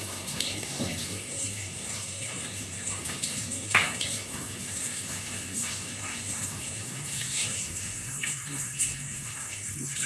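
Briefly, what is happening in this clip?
Water running from a bathroom sink tap onto hands and into a ceramic basin, splashing as the hands are rubbed together under the stream during handwashing.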